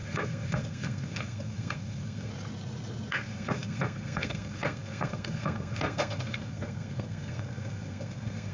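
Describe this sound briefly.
Chef's knife slicing a zucchini into rounds on a wooden cutting board: a string of sharp knocks as the blade meets the board, irregular, coming in quicker runs at times. A steady low hum sits underneath.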